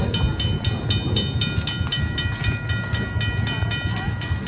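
Railroad grade-crossing warning bell ringing steadily, about four strikes a second, over a low continuous rumble.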